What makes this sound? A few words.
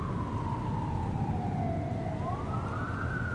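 siren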